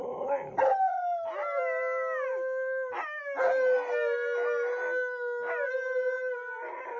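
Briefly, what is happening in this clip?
Two large dogs, one an Alaskan malamute, howling together in long held notes that often overlap, with short breaks for breath.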